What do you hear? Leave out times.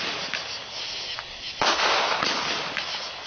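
A Legend Fireworks UFO Missions 500-gram cake firing shot after shot.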